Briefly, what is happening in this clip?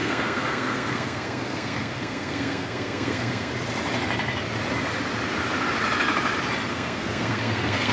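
Container freight train passing at speed.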